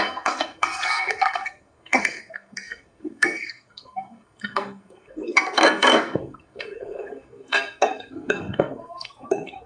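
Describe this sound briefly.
Eating spaghetti up close: irregular wet clicks and smacks of chewing and slurping, mixed with clinks of cutlery against a plate.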